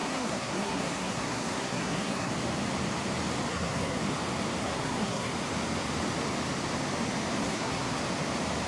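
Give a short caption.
Large waterfall pouring over rocks into a fjord, a steady, loud rushing of falling water.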